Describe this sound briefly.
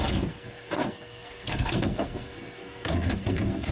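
Red plastic RotoPax fuel containers knocking and creaking against the Thule cargo-basket rails as they are pushed and flexed by hand, a series of irregular knocks.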